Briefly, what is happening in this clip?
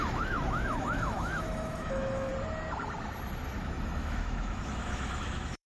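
Emergency-vehicle siren over road traffic.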